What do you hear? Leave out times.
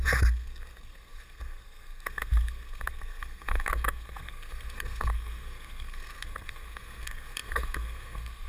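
Downhill mountain bike rattling and clattering over a rocky trail, with frequent irregular sharp knocks from the bike hitting rocks over a strong low rumble.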